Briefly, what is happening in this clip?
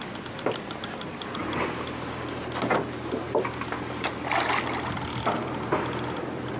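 Fishing reel clicking.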